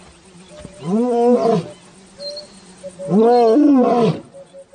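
Male lion roaring: two long roars about two seconds apart, each rising and then falling in pitch.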